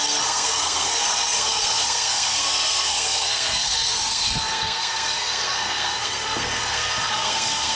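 A machine running steadily, a continuous noise with a faint constant hum, with a few low knocks about three and a half to four and a half seconds in.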